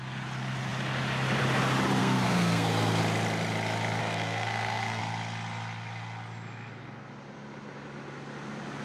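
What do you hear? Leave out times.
Classic race cars at full speed on a banked oval. One car accelerates away through the gears, its engine note climbing.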